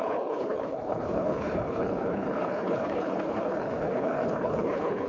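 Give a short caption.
Skateboard wheels rolling over rough asphalt.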